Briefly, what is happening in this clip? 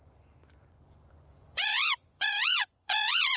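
Hand-blown coyote howl imitation: three short, loud yip-howls in quick succession, each wavering up and down in pitch, made close to the microphone to call in coyotes.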